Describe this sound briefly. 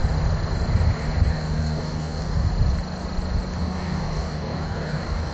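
Insect chorus, a continuous high-pitched steady drone.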